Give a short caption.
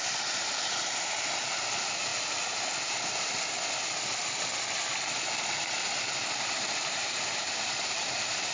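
Water fountain with a dandelion sphere jet and ring of arching jets, spraying and splashing steadily into its basin: an even, hissing rush of falling water.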